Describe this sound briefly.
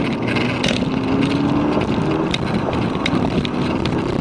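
Volkswagen Golf GTI Mk6's turbocharged 2.0-litre four-cylinder, on an APR Stage 1 tune, heard from inside the cabin under hard track driving. The engine note rises in pitch several times as it pulls through the revs, over steady road and wind noise.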